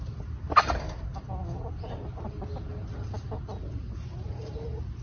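Domestic hens clucking softly, with one short, loud call about a second in.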